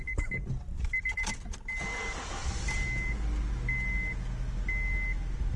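2011 Honda Civic's inline four-cylinder engine cranked by the starter for about a second, then catching and idling with a cylinder 3 misfire (P0303), blamed on a bad ignition coil. Over it the car's warning chime beeps, in quick pulses at first and then about once a second.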